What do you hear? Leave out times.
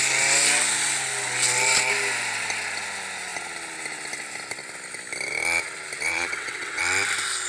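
Petrol brush cutter engine running, revving up and down again and again as the blade sweeps through dry grass and weeds.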